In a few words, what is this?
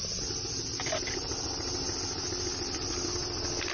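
cocktail shaker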